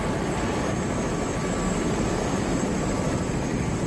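Helicopter engine and rotor running, heard from inside the cabin: a loud, steady noise with a thin high whine over it.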